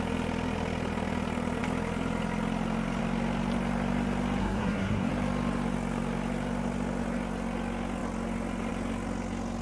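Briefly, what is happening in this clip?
Tracked bulldozer's diesel engine running steadily at an even speed, with no revving.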